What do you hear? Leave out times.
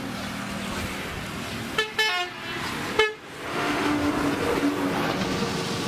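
Dry chicken masala sizzling in an iron wok as it is stirred with a ladle, over a vehicle engine running.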